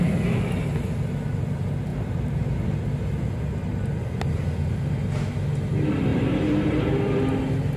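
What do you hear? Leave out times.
Loud, steady low rumble of unknown origin, recorded on a phone as one of the 'strange sounds' heard in the sky.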